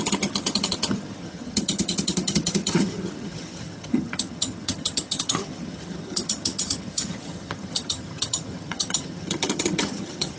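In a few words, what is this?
computer mouse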